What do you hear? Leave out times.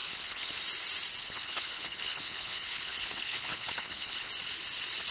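Gas welding torch flame hissing steadily as it melts aluminium filler rod into a motorcycle engine crankcase.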